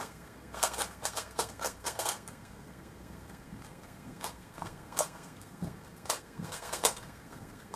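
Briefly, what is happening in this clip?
Plastic clicks and clacks of a stickerless megaminx puzzle being turned by hand: quick flurries of face turns with short pauses between them.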